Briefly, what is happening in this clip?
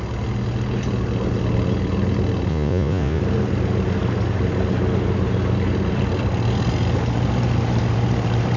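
A work boat's engine running steadily at low throttle.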